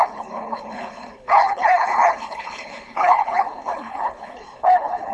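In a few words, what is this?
dog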